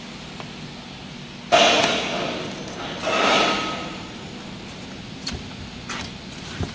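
Plastic stretch wrap film being pulled off a pallet wrapper's film carriage and torn by hand. Two loud crinkling rips come about one and a half and three seconds in, then a few sharp thumps near the end, over a steady low hum.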